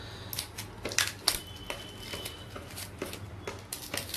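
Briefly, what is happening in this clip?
Cling film being peeled and pulled off a plastic takeaway food container, crinkling and crackling in short, irregular snaps, over a faint steady low hum.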